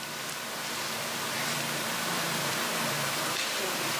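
Steady, even hiss of room and microphone noise that slowly grows a little louder, with a faint low hum underneath.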